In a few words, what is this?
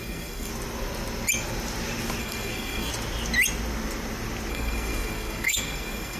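lorikeet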